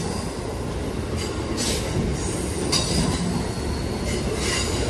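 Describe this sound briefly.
Passenger train cars rolling past on curving track, with a steady rumble and repeated high-pitched wheel squeals.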